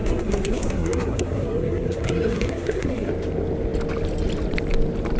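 Light clicks and ticks of a crappie being unhooked from a jig on a wire umbrella rig, over a steady low hum with a constant faint tone.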